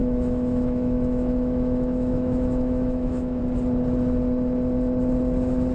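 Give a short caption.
Motorcycle engine running at a steady speed under heavy wind rumble on the microphone.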